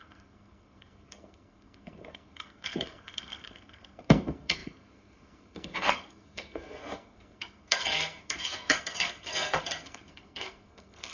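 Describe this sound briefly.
Sharp clinks and knocks of tableware: a highball glass with ice being picked up and set down on a stainless-steel counter beside a metal tray with a wire rack.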